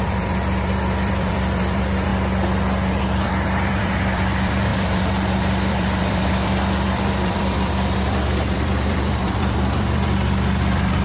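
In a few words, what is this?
combine harvester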